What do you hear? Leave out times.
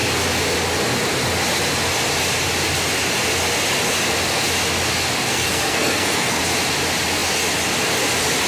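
Loud, steady machinery noise of a hot-fill juice bottling line: a continuous roar with a low hum underneath.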